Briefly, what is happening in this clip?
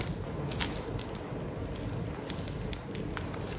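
A stiff sand-art sheet being handled and tilted on a table: scattered light taps and paper rustles.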